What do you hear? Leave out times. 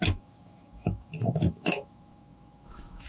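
A metal spatula scraping and crunching broken lipstick out of its tube in a run of short strokes, with a few sharp knocks in between.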